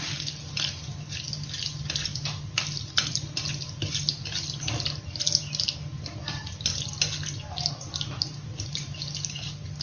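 Hands kneading and squishing wet raw meat pieces with seasoning in a stainless steel bowl: a faint, irregular run of small wet smacks and squelches, over a steady low hum.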